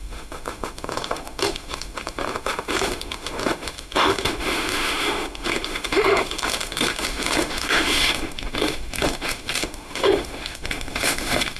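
Scissors cutting through the packing tape on a cardboard box and the cardboard flaps being pulled open: irregular crackling, scraping and tearing, busier and louder in the second half, with one sharp crack about seven and a half seconds in.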